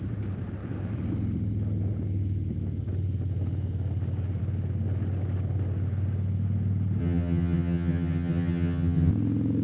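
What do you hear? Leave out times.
Harley-Davidson Fat Bob's V-twin through a KessTech ESM3 exhaust in legal mode, heard from the rider's helmet while riding. The engine pulls up through three gears, its pitch rising and dropping at each shift.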